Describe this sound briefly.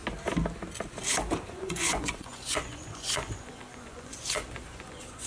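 Kitchen knife chopping on a wooden cutting board.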